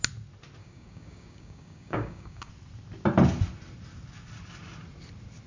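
Hand wire cutters snipping off the rubber filler cord inside a 12-gauge three-conductor power cable, one sharp snip just after the start, followed by quiet handling of the cable with two louder rustles.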